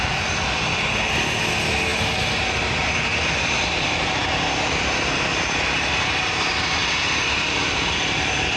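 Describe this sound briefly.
Airliner's engines at takeoff power.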